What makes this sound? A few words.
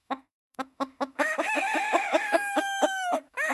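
chicken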